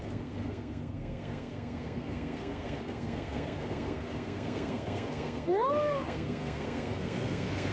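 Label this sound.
cat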